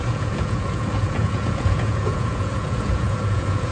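A steady low hum with an even hiss above it, unchanging throughout.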